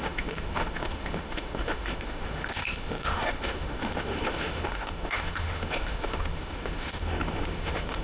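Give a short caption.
Close-miked chewing and biting of eggplant mnazzala (fried eggplant and potato stewed with beef) and rice, with wet mouth sounds and irregular sharp clicks.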